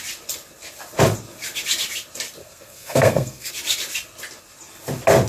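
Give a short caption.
A person's hands rubbing and slapping together.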